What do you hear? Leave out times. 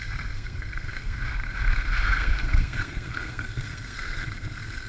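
Skis scraping and hissing over packed snow during a downhill run, swelling and easing with the turns, over a steady low rumble of wind buffeting the microphone.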